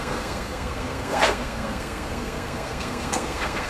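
Lecture-room tone with a short scratchy rustle, like fabric or a zipper, about one and a half seconds in, and a light click near the end.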